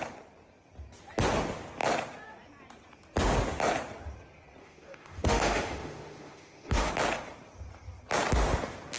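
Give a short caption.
A 49-shot fireworks cake firing shell after shell.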